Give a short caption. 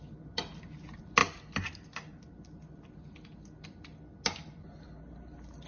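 A metal spoon clinking against a glass mixing bowl while a thick yogurt and cream marinade is stirred: seven separate sharp clinks that ring briefly.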